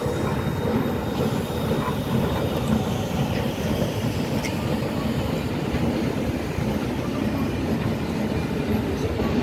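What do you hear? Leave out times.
Steam-hauled train of passenger coaches passing by.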